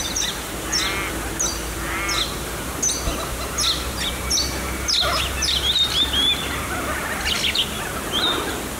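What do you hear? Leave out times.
Several wild birds calling: many short, high chirps and whistles throughout.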